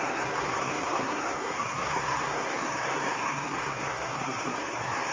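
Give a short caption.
Car engine heard from inside the cabin under hard track driving.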